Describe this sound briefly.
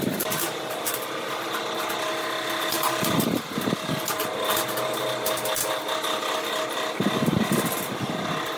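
Flat steel bars and bolts clinking and scraping on a metal workbench as a scissor linkage is bolted together: a few sharp metallic clicks and short sliding scrapes, over a steady background hum.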